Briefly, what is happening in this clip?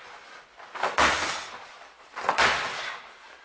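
Medicine ball thrown hard against a wall and caught, over and over.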